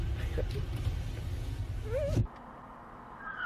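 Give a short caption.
Car and traffic sounds.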